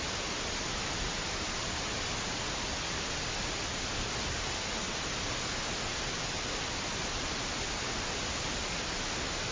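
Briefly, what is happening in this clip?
Steady, even static hiss with no other sound: the background noise of the recording itself.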